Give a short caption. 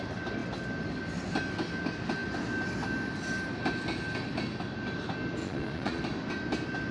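BNSF freight train of covered hopper cars rolling past, a continuous rumble and clatter of wheels on rails.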